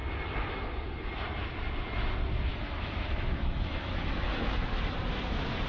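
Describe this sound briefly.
Four-engine military jet transport flying low overhead: a steady jet roar with a high turbine whine that builds as it passes.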